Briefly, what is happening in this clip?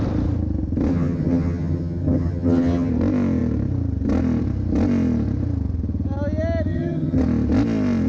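Yamaha Raptor 700R ATV's single-cylinder four-stroke engine, heard from the rider's seat under way on a road.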